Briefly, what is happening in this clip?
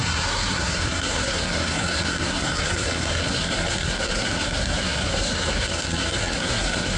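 Force Cruiser diesel engine idling steadily, heard up close with the bonnet open.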